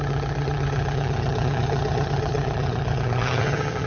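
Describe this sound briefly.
Mechanical VW ALH 1.9 TDI four-cylinder diesel running just after starting, its idle set too low and sounding a little funky.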